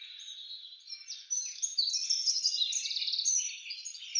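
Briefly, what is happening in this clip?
A chorus of small birds chirping and twittering, many short overlapping calls that swell and fade in loudness.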